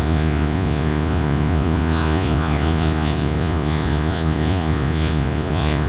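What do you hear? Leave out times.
Steady low engine drone from vehicles idling on a stopped dirt track, under indistinct crowd chatter.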